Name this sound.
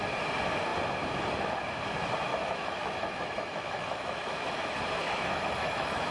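freight train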